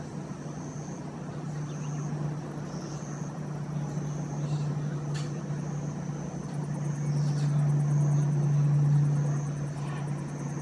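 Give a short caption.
Outdoor ambience.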